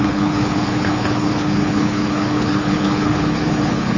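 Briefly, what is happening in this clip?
Steady machine hum with a constant tone and a low rumble.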